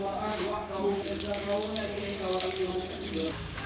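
Water running from a wall tap and splashing as a man washes his hands and face at a row of faucets; the splashing stops near the end.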